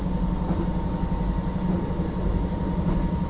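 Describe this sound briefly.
Running noise inside a KiHa 40 1700-series diesel railcar under way: the steady low drone of its diesel engine and the running gear on the rails.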